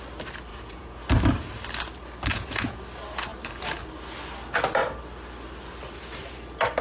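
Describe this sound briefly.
Kitchen utensils and packages being handled on a counter: scattered clicks and knocks.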